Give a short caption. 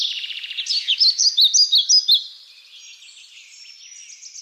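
Small songbirds singing: rapid high trills.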